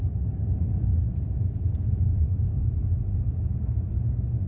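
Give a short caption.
Steady low rumble inside the cabin of a moving Maruti Suzuki Alto 800: its small 800 cc three-cylinder petrol engine running under way along with road noise, heard from the driver's seat.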